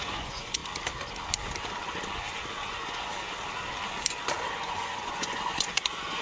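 Mountain bike riding over a gravel track: steady tyre rolling noise with scattered sharp clicks and rattles from stones and the bike.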